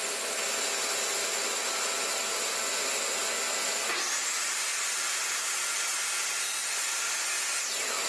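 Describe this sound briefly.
Jobsite table saw running while a half-lap is cut with a crosscut-fence jig.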